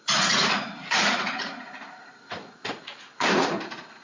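Metal cupcake tin set onto an oven rack and the rack slid in: two clattering scrapes in the first second or so, then a couple of light knocks, then the oven door shut with a sharp clunk about three and a half seconds in.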